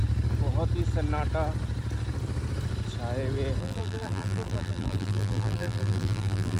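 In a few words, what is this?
motorcycle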